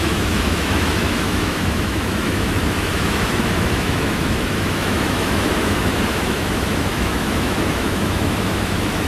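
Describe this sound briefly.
Steady wind buffeting the microphone over a continuous rush of sea water, heard from the open deck of a ferry at sea.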